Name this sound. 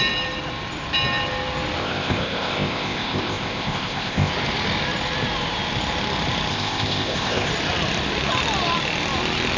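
vehicle horn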